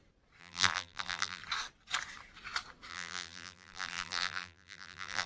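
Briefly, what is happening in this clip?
Close-up crinkling and rustling of plastic candy wrappers and a small cardboard box being handled and opened, with tearing of the packaging. It comes in several bouts of dense crackling separated by brief pauses.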